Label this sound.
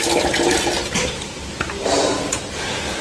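pouring liquid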